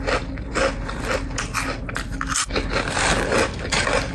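Close-up chewing of a crunchy snack: irregular crisp crunches and mouth clicks, with one sharp crunch about two and a half seconds in.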